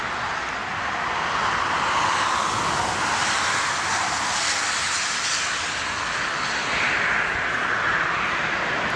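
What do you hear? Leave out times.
Jet airliner's engines during a landing.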